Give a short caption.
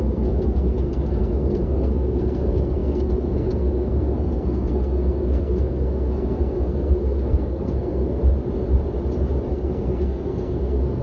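Cabin noise of a Bombardier Dash 8 Q400 on the ground after landing: the Pratt & Whitney PW150A turboprops and propellers give a loud, steady low drone with rumble.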